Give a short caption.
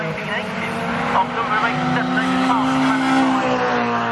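Several racing hatchback engines revving hard through a corner, one after another, their pitch climbing and dropping with throttle and gear changes.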